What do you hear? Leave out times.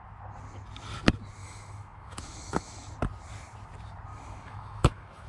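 Wind rumbling on the microphone with a hiss that comes and goes, broken by four sharp knocks.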